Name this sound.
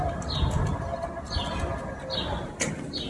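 bird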